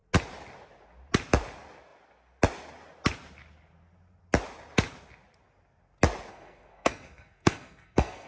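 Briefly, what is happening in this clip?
Phantom Fireworks WiCKED PISSAH 30-shot cake firing.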